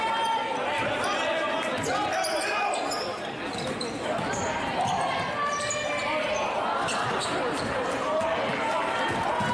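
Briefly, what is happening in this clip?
Basketball dribbled on a hardwood gym floor during live play, with players and spectators calling out throughout.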